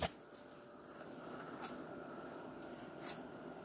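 A sharp click at the start, then quiet room tone with faint rustling and a couple of soft clicks.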